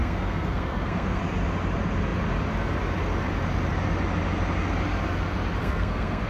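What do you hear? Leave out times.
Scania 770S truck's 16.4-litre V8 diesel idling steadily, a deep even rumble.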